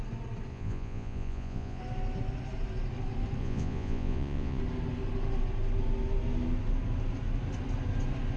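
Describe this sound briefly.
John Deere 7530's six-cylinder diesel running steadily as heard inside the cab, with faint rising whines as the AutoPowr transmission picks up road speed.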